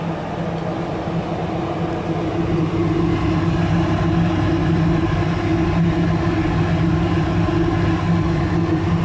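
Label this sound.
machine hum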